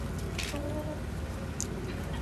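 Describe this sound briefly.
Hens clucking quietly in short, soft calls while they feed.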